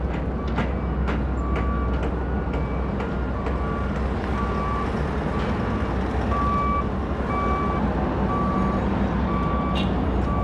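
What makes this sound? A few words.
reversing alarm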